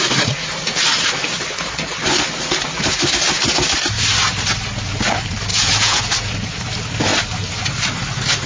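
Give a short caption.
Steel shovel scraping and scooping through wet cement-and-sand mortar in a run of irregular scrapes and knocks.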